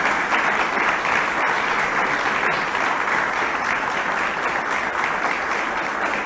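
Audience applauding, a steady round of clapping that eases off slightly toward the end.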